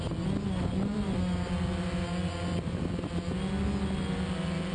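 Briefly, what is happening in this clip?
DJI Phantom quadcopter's motors and propellers buzzing loudly, heard from the drone itself, the pitch wavering up and down as the drone manoeuvres.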